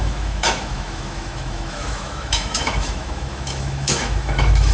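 A plastic slotted spatula and a wooden spatula clicking and scraping against a non-stick frying pan as a pancake is worked and turned: a sharp tap about half a second in, a few around two and a half seconds, and more near the end, over a low rumble.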